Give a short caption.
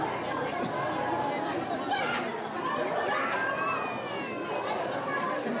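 Crowd chatter: many voices talking over one another, with children's high calls rising above it a few times.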